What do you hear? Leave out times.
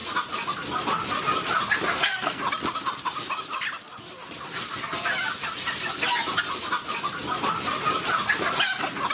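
A flock of chickens clucking, many birds calling over one another without a break, with a rooster crowing now and then.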